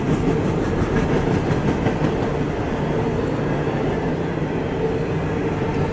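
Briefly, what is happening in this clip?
Open-top hopper cars of a CSX freight train rolling past close by: a steady, loud rumble and clatter of steel wheels on the rail.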